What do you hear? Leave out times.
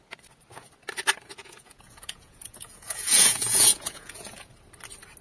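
Small clicks and taps of a clear plastic 2.5-inch hard-drive enclosure being handled.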